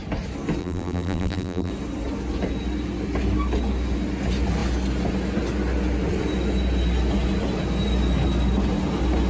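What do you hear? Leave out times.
Strasburg Rail Road passenger cars rolling slowly past.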